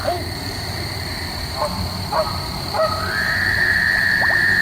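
Frogs calling: a few short chirps in the first three seconds, then one long, steady trill starting a little after three seconds in.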